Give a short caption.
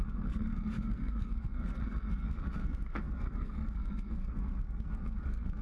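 Steady wind rumble on a bicycle-mounted GoPro's microphone at speed on a downhill road descent, with scattered sharp clicks.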